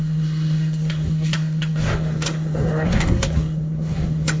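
A steady low hum with a string of short, sharp clicks and knocks, more of them in the second half.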